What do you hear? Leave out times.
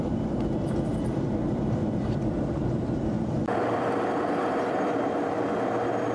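Steady engine and air noise inside a jet airliner's cabin in flight.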